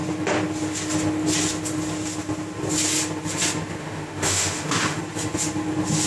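A few light knocks and shuffles as a tennis ball is kicked about on a tiled floor, over a faint steady hum.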